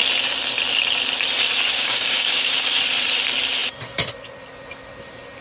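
Bacon sizzling loudly in a small pan on an induction stove, a steady high hiss that cuts off suddenly about three and a half seconds in, followed by a single sharp click.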